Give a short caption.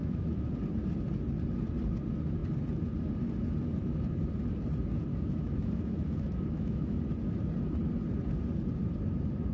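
Cabin noise of an Airbus A320-family jet airliner taxiing on the ground, its engines at low thrust: a steady low rumble with a faint steady whine above it.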